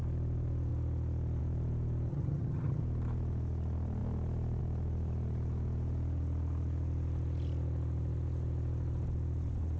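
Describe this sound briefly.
A boat's engine running steadily at cruising speed, a constant low drone while the boat is under way.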